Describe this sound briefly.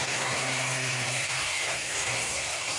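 Handheld corded electric drill running, its motor whining over the grinding of the bit boring into brick and mortar.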